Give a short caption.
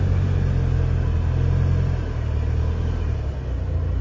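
Subaru Legacy driving on a paved road, heard at the side of the car: a steady low rumble of tyres, wind and engine, with a few sharp knocks.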